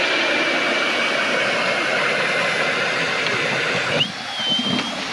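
Milwaukee M18 Fuel cordless drill spinning an Eskimo 8-inch pistol bit auger through thick ice: loud grinding with a steady motor whine. About four seconds in, the whine jumps higher and the grinding lightens as the bit breaks through the ice, and it stops near the end.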